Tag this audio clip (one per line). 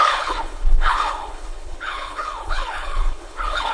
Portugal
Creative-Europe
field-recording
Port
water
seaguls
Alentejo
soundscapes
residency
Sines
seagul